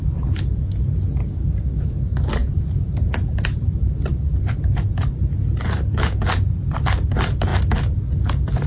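Palette knife spreading and scraping stencil butter across a stencil on a paper journal page: faint, short scraping strokes at an uneven pace, about one or two a second.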